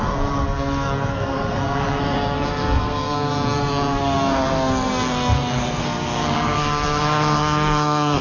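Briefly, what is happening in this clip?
Piston engine and propeller of a large radio-controlled model warplane running steadily in flight. Its pitch wavers slowly as the plane manoeuvres.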